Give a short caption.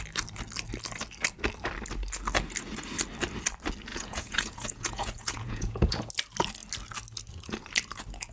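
Close-miked chewing of a mouthful of yeolmu bibimbap (rice mixed with young radish kimchi, bean sprouts and cabbage), with many small wet crunches and mouth clicks.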